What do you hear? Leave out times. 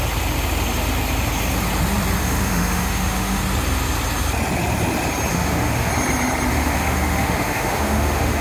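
Heavy diesel engine of a sand-pumping barge running steadily under load.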